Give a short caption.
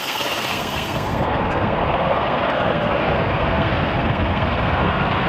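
EH101 prototype helicopter hovering close by, its rotors and turbine engines running steadily.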